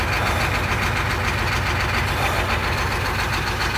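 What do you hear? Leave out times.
Ford F-250's 7.3-litre IDI V8 diesel idling steadily, with a rapid, even knock, a short while after a cold start.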